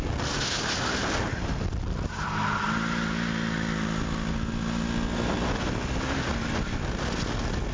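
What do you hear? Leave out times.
Onboard sound of a KZ shifter kart's 125cc two-stroke engine at racing speed. Its pitch climbs and drops back again and again as the driver works through the gears and brakes for corners.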